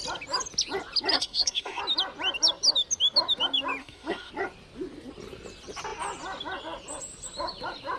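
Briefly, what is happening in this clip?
Dogs barking in quick runs of repeated barks, with birds chirping in the background.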